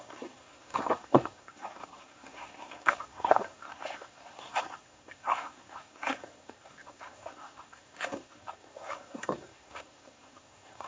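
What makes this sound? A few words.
boat hull water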